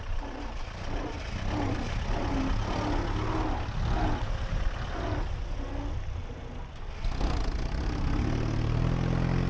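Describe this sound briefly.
Heavy truck engine running loud and low as it drives past.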